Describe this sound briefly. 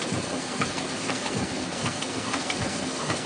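Book press machine running: a steady, dense mechanical clatter of small irregular clicks over a continuous low hum.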